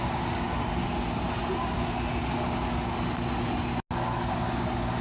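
Steady background hum and hiss of a large store interior, with a few faint light ticks. The sound cuts out completely for an instant about four seconds in.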